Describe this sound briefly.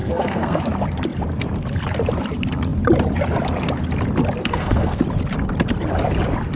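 Water lapping and splashing against a plastic kayak hull as the kayak moves across the water, with scattered small knocks and clicks and some wind on the microphone.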